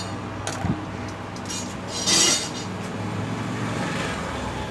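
Light clicks and clinks of small repair tools being handled at the workbench, with a brief louder hiss about two seconds in.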